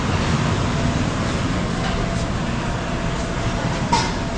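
Steady low rumbling room noise, with faint voices of other people in the background.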